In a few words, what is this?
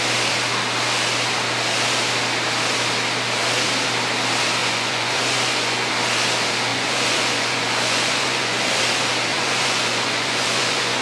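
rowing machine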